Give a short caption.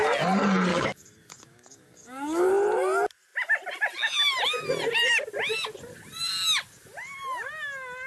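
Hyenas and a lion calling during a fight: many overlapping cries that rise and fall in pitch.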